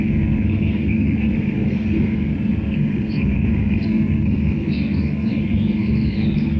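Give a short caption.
Early-morning chorus of many small birds chirping and twittering, with short high calls scattered throughout, over a steady low background hum.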